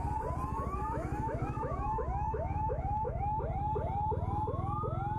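Emergency vehicle siren sounding two patterns at once: a fast yelp of about four short whoops a second, and a slower wail that rises and falls twice. A steady low rumble runs underneath.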